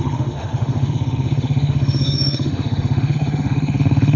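A motorcycle engine running steadily with an even, rapid low pulse.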